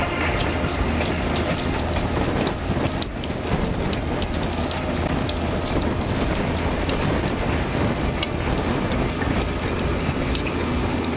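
Deutz-Fahr Agrotron tractor pulling a Kverneland reversible plough through a field: a steady engine drone under load mixed with the noise of soil being cut and turned over by the plough bodies, with scattered small clicks and knocks.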